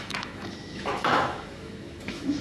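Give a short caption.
Small hard items being set down one at a time on a countertop.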